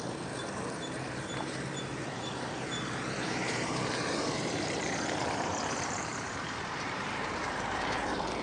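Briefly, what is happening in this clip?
Street traffic.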